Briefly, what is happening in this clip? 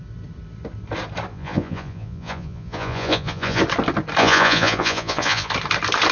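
Thin clear plastic blister tray crackling and clicking as a PVC toy figure is pried out of it. There are a few scattered clicks.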